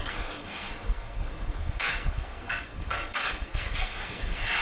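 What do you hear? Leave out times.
Metal spoons clinking against plates, bowls and a cooking pot while food is served at the table: a few sharp, separate clinks with quiet between them.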